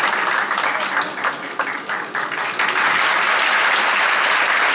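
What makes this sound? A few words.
audience applause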